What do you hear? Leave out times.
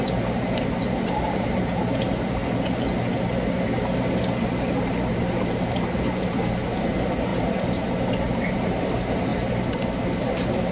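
Steady low rushing background noise with a low hum. Faint, scattered ticks of a mechanical pencil on paper run through it.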